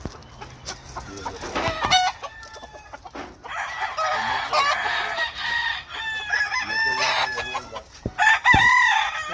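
Several gamecock roosters crowing one after another from their pens, with clucking in between.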